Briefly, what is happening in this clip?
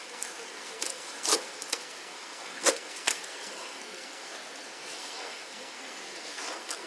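A knife knocking and tapping on a cutting board as a large yellowtail is butchered, with a few short sharp knocks.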